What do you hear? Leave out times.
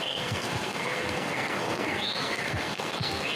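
Songbirds calling in the woods: a few short, falling whistled notes.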